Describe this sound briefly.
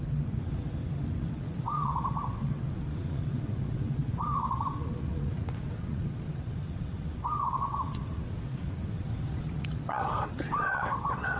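Zebra dove calling.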